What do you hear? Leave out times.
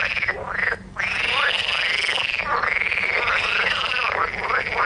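Frog croaking: a run of rasping calls, each rising and falling in pitch, in several long bouts with brief pauses between them.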